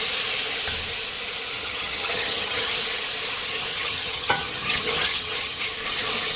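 Onions, green chillies and garlic-ginger paste sizzling in hot oil in a metal pot while a wooden spoon stirs them. There is a light knock of the spoon against the pot about four and a half seconds in and another near the end.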